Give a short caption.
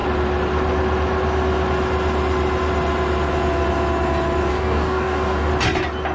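Engine of a heavy lifting machine with forks and a boom running steadily, with a steady whine over its low rumble.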